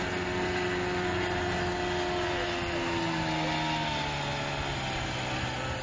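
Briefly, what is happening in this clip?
An engine running steadily.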